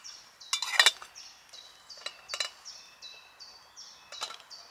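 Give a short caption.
Several sharp metallic clinks as a titanium cooking pot's lid and folding handles are handled on an alcohol stove.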